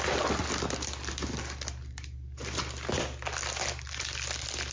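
Clear plastic wrapping crinkling and rustling as a rolled bundle of diamond-painting drill bags is handled, with a light knock about halfway through.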